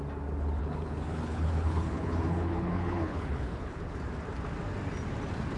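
Car engine running with a low rumble that rises in pitch as it revs, then eases off about three seconds in to a quieter, steady run.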